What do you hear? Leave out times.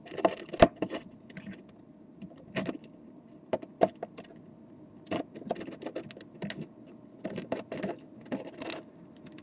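Roborovski dwarf hamster gnawing and crunching a hard dog biscuit.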